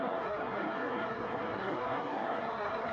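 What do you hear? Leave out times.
Turboprop aircraft engines running loud and close throughout.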